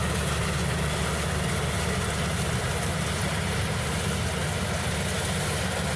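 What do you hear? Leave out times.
Kubota rice combine harvester's diesel engine running steadily as the machine cuts and threshes rice: a constant low drone under a broad rushing noise, growing slowly quieter.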